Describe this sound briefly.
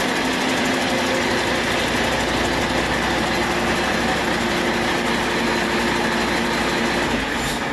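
Used Cummins ISX15 inline-six diesel engine running steadily on a test stand, out of the truck. It runs evenly, with no misses or knocks showing.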